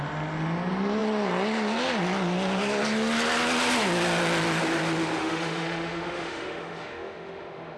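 Cummins diesel drag truck at full throttle down a drag strip. The engine note climbs and wavers, drops sharply to a lower steady pitch about three and a half seconds in, then fades into the distance.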